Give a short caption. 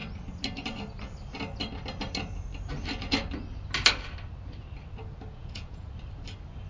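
Quick metallic clicks of a small hand tool tightening the nuts and bolts that fix brackets to the bases of a pair of air horns.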